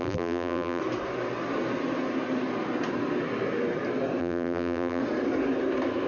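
Carpet-cleaning machine running steadily, a constant mechanical drone with a few light clicks.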